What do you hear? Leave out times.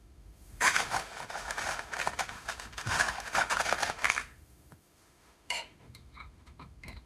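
Hands working small brass hardware at a wooden workbench: scattered clicks and light metallic taps as brass pivot arms and brackets are handled and fitted to a wooden frame, with two longer stretches of rustling and scraping.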